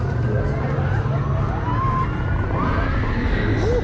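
Steady low rumble of wind and machinery on a seat-mounted action camera aboard a KMG Inversion swing ride in motion. Over it, riders' voices call out in several long cries that rise and fall in pitch.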